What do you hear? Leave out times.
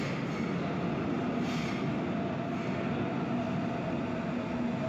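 Seoul Subway Line 4 train running into the station behind platform screen doors: a loud, steady rumble of wheels and running gear.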